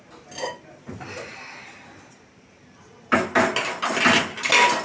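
Cookware clattering against a wire dish rack as a kadai (wok) is set into it: a faint clink early, then a run of knocks and clanks in the second half, the loudest one ringing briefly.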